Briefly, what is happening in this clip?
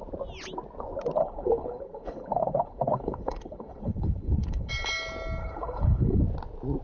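Muffled underwater churning and bubbling from swimmers kicking with fins, heard through a GoPro's waterproof housing.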